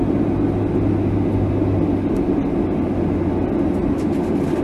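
Cabin noise of a Boeing 737-800 on its landing rollout: a steady rumble of engines and wheels heard from inside the cabin. A low hum in it fades about halfway through.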